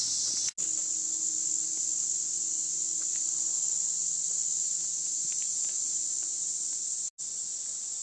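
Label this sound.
insects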